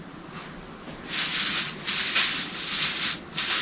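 Rustling of an artificial Christmas tree's plastic branches being bent open and fluffed by hand. It comes in several short bursts after about a second of near quiet.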